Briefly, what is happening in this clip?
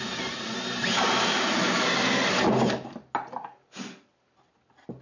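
Cordless drill turning a hole saw with a pilot bit through a pine board to cut a round hole.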